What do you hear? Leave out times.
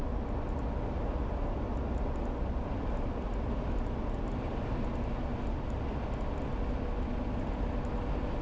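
A car driving steadily along an open road: continuous low rumble of tyres, wind and engine, with a faint steady hum.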